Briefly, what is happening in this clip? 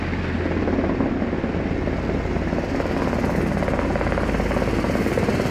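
Army Black Hawk helicopter flying low overhead, a steady, loud rotor and turbine noise.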